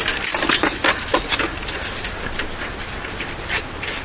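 Steel clock mainspring being wiped with a cloth soaked in mineral turps: a quick run of light clicks and ticks as the thin spring strip flexes and rubs, densest in the first second and a half, then sparser and fainter.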